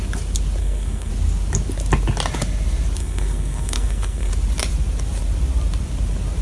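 Tarot cards being handled: faint card clicks and snaps, a quick run of them about one and a half seconds in and two sharper ones about three and a half and four and a half seconds in.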